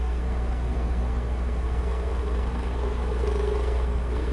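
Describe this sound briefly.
Steady low hum of background noise picked up by an open microphone, with no distinct events.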